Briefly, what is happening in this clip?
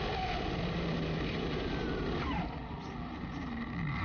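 Traxxas Slash Ultimate RC truck running fast on pavement, a loud rush of wind and tyre noise with a falling whine from its brushless motor as it slows.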